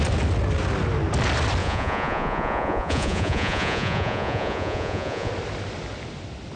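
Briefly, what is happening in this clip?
Four heavy blasts, like artillery fire.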